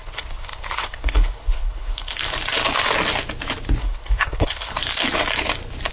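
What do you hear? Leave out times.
Foil wrappers of baseball card packs being torn open and crinkled by hand.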